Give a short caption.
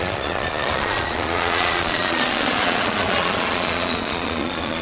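Embraer E-Jet regional airliner's turbofan engines whining as it flies low overhead on landing approach.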